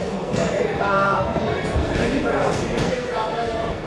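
Voices shouting around a boxing ring during a bout, with a few sharp knocks of boxing gloves landing in between.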